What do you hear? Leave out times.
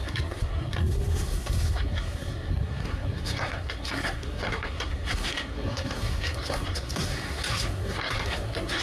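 Snow brush sweeping and scraping snow off a pickup truck's windshield: irregular scrapes, brushing strokes and sharp taps, over a steady low rumble.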